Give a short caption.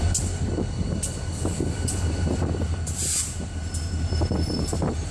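Diesel freight locomotives rolling slowly past: a steady low engine drone, wheels clicking regularly over the rail joints, and a faint high wheel squeal.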